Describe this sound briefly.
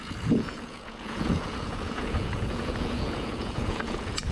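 Mountain bike descending a dirt trail at speed: a steady rush of wind on the microphone over the rumble of the tyres.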